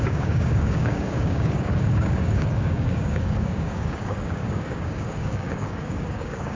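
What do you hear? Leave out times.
Wind buffeting the microphone of a 360 camera riding along on a moving electric unicycle: a steady low rumble, with a thin steady high whine above it.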